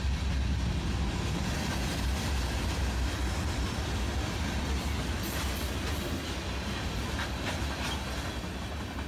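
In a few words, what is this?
freight train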